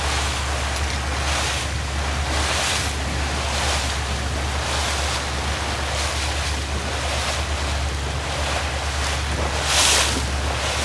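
Small motorboat cruising slowly: a steady low engine drone, with water washing against the hull in swells about every two-thirds of a second, and wind on the microphone.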